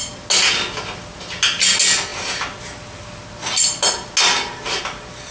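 Metal hardware clinking at the axle end of a geared front hub motor as it is fitted by hand: a string of sharp metallic clicks in irregular clusters.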